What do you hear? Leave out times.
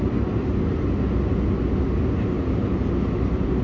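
Steady low rumble of engine and airflow noise inside an Airbus A321 cabin in flight.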